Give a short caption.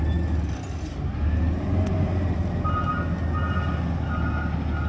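Garbage truck's diesel engine running.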